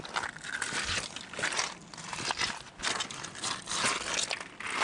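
Footsteps crunching on river gravel, a step about every two-thirds of a second.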